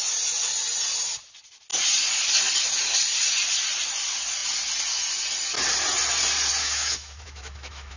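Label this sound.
steam cleaner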